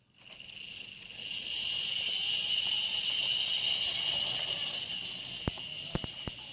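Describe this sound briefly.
Model locomotive's small electric motor and gears running with a steady high-pitched whine as the Mainline J72 tank engine model runs along the track.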